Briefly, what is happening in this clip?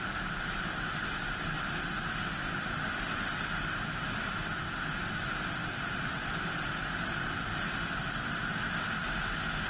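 Dirt bike engine running at speed under wind rush on a helmet-mounted camera, the engine note rising now and then with the throttle.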